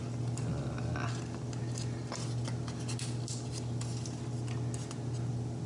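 A sheet of origami paper crinkling and crackling in the fingers as it is pleated and creased, a scatter of small sharp crackles over a steady low hum.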